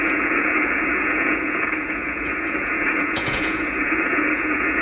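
Steady band-noise hiss from the Icom IC-746PRO HF transceiver's speaker on 80 metres, thin and narrow like a telephone line, cutting in abruptly as the previous transmission drops and the receiver is left with no station on frequency.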